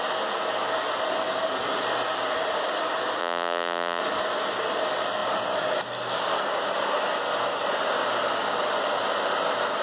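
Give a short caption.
Handheld hair dryer running steadily, a rush of air with a steady hum in it, drying fresh metallic PVA paint on an MDF box.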